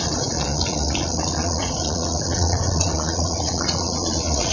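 Chicken masala gravy simmering in a wok: a steady, soft bubbling of the boiling sauce.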